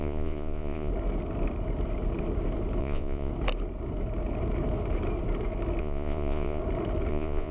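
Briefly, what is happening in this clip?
Steady wind rush and rolling road noise on a camera microphone while riding a bicycle along a road.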